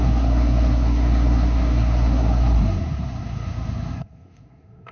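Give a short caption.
Massey Ferguson GC1723E compact tractor's diesel engine running steadily at a constant speed while its backhoe digs a trench.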